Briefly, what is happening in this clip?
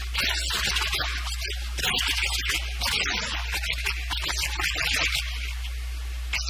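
A man lecturing in Urdu, his voice thin-sounding, over a steady low hum.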